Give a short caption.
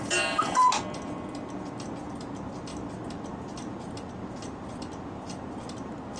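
Cuckoo clock movement ticking steadily.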